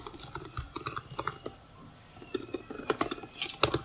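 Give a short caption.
Typing on a computer keyboard: quick, irregular keystrokes.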